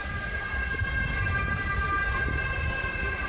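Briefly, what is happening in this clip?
A passing vehicle.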